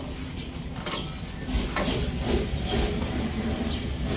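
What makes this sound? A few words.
battery switch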